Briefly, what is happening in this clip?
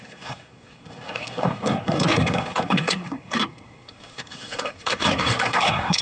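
Cylinder head of a GM LLT V6 being worked loose and lifted off the block by hand: irregular metal clunks, knocks and scrapes.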